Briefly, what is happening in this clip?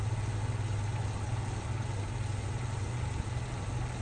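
Steady low hum.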